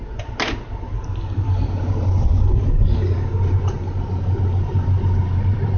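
Steady low electrical hum with a faint high whine above it, from the powered water-cell test rig, its variac and driver circuit still running; a single sharp click comes less than half a second in.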